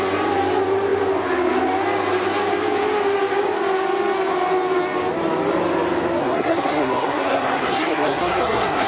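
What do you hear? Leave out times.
Dwarf race cars' motorcycle engines running hard on a dirt oval, several cars at once. The engines make a loud, steady din whose pitch keeps rising and falling as the cars accelerate and lift.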